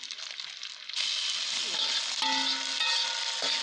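Porcini mushrooms tipped into a hot kazan of frying meat start to sizzle about a second in, a steady hiss. A metal slotted spoon clinks sharply three times with a short ring as it scrapes them out of the enamel bowl.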